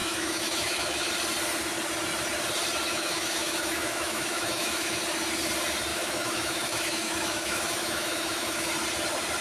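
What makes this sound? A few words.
spray gun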